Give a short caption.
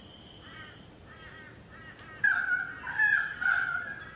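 Birds calling outdoors: runs of quick, short repeated chirps.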